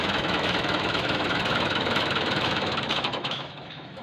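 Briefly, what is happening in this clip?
Fiat 640 tractor's diesel engine running loudly and steadily.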